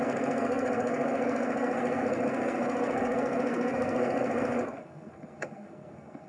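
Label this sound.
sewing machine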